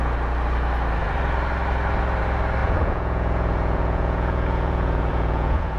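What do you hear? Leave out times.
Engine of a moving road vehicle running under load.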